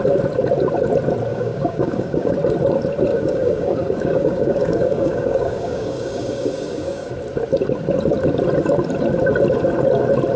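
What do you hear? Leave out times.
Scuba diver breathing through a regulator.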